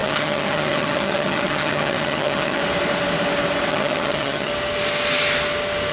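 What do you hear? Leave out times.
AC TIG welding arc on aluminum plate, a steady electric buzz as the joints are tack-welded.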